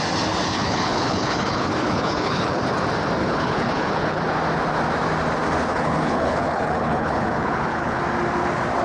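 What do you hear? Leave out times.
Jet airliner engines on landing approach.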